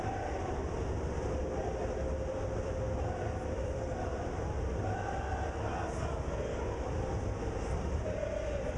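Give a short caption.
Live samba school parade sound: the bateria's drums making a dense, continuous low rumble, with many voices singing the samba-enredo over it.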